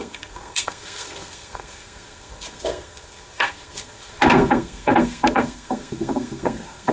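Whiteboard eraser being wiped across a whiteboard: a couple of lone clicks, then from about halfway a quick run of knocking, rubbing strokes against the board.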